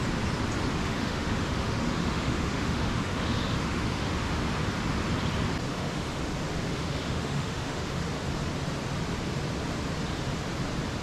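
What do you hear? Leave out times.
Steady rushing of a nearby river, with a few faint bird chirps now and then.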